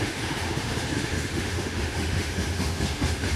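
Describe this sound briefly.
Freight train passing close.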